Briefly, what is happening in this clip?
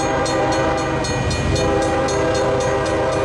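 Safetran mechanical crossing bell ringing with rapid, even strokes.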